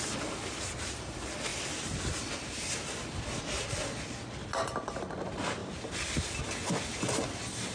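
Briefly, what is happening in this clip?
Brake work on bare metal parts.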